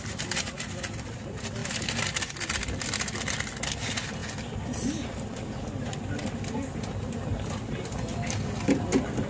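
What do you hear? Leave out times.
Pork adobo simmering in a metal pan, with a utensil clicking and knocking against the pan as the meat is stirred.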